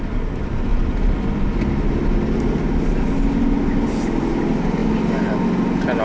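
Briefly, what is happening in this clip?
Car engine and road rumble heard from inside the cabin while driving slowly on a dirt road. The engine note rises and falls several times, with a few light clicks.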